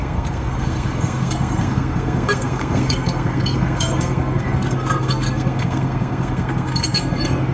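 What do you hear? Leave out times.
Truck engine idling steadily, with scattered metallic clinks and clanks from the trailer hitch, chains and tools being handled.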